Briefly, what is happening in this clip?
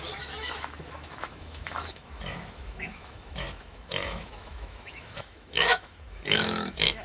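Domestic pig in a wooden pen calling.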